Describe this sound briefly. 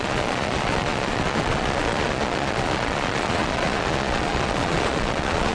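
Steady rushing of a waterfall, an even wash of falling water with no pauses.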